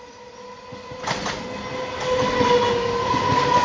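Electric multiple-unit local train passing close by at speed. Its wheels clatter over the rail joints from about a second in and grow louder as the coaches go by, over a long, steady horn-like tone.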